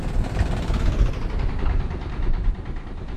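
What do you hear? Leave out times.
Sailboat's inboard diesel engine running steadily at low revs, with wind noise on the microphone.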